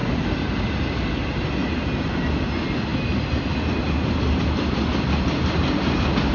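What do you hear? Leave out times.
Freight cars rolling past close by: a loud, steady rumble of steel wheels on the rails.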